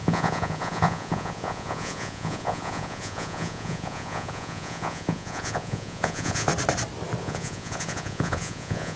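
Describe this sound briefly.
Soft 7B graphite pencil scratching faintly across sketching paper in shading and marking strokes.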